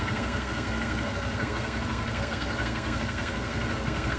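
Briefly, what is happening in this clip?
Motorcycle engine idling steadily, its exhaust blowing into a long balloon fitted over the silencer and slowly inflating it.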